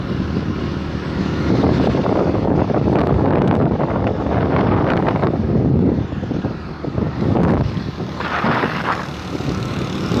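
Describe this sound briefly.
Wind rushing and buffeting over a phone microphone on a moving motorcycle, loudly and unevenly, with the motorcycle's engine and passing road traffic mixed in beneath.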